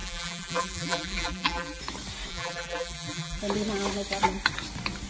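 A wooden spatula stirs chicken around a wok, scraping and knocking irregularly, while the chicken sizzles and fries steadily in thick Panang curry sauce.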